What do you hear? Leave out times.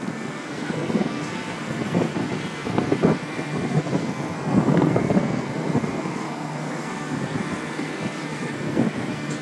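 Steady running noise of a tuna seiner's engine and deck machinery, with a few scattered knocks and clatter.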